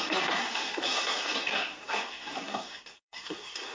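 Small wooden drawer of an old sewing-machine cabinet being slid out and handled: wood scraping and knocking, busiest in the first three seconds, then quieter.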